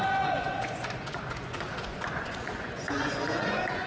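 Arena crowd hubbub with voices, broken by a series of short, sharp knocks about half a second apart in the second half.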